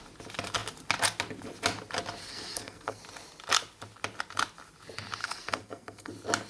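Plastic Rubik's cube being turned by hand: an irregular run of light clicks and clacks, several a second, as its layers are twisted.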